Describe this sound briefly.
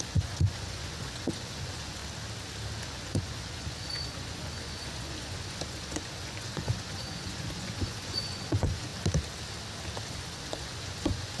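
Steady rain falling.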